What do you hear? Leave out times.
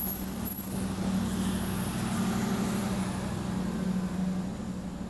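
Passenger train coaches rolling slowly past on a station track, with a steady low engine hum and a thin high whine.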